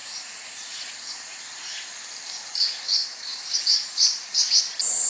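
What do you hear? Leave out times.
Cicadas calling.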